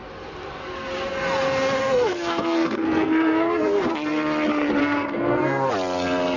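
Road-racing motorcycle engine at high revs, growing louder over the first second or so, then dropping in pitch in three quick steps as it shifts up through the gears.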